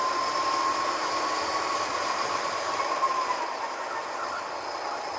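Go-kart engine heard from onboard, running hard with a steady whine that climbs a little as the kart accelerates, then drops about three and a half seconds in as the kart slows for a corner.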